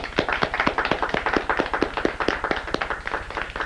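Applause from a small group of people: many quick hand claps overlapping.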